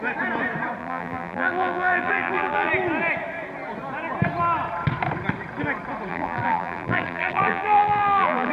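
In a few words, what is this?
football players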